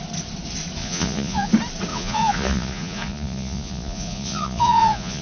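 Standard Schnauzer puppies whimpering in a few short, high cries that fall in pitch, the longest near the end.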